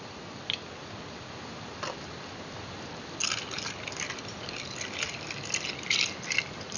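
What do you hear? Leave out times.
Clinking and rattling of small hard, metallic objects being handled, probably camp gear.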